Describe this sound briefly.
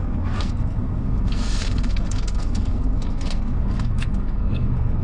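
A car's engine idling, heard inside the cabin as a low, steady rumble.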